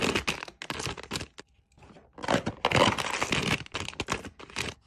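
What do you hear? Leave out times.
Hands tearing open and crinkling a foil blind-box bag, with dense bursts of tearing and rustling for most of the first two-thirds. After a brief silence, clear plastic screen-protector film is flexed and peeled.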